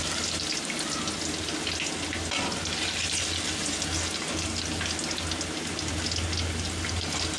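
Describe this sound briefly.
Breaded crappie fillets frying in hot oil in a skillet: a steady sizzle with small crackling pops, as the fillets are lifted out.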